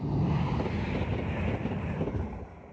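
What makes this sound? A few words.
train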